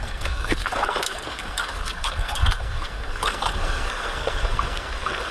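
Rubber boots wading through shallow seawater, with repeated splashes and sloshing as each foot lifts and plants among the rocks.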